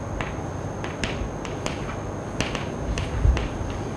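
Chalk on a blackboard while a line is drawn and words are written: a faint, irregular string of short, sharp clicks and taps.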